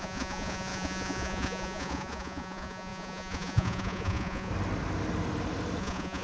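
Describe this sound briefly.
Roadside traffic noise.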